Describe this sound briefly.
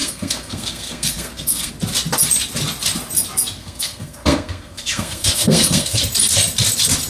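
A dog moving about close by: scattered small clicks and rustles.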